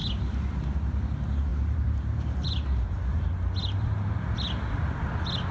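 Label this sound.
traffic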